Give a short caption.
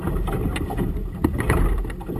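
Gusty wind buffeting the microphone of a camera on a small boat in choppy water: an uneven low rumble that rises and falls.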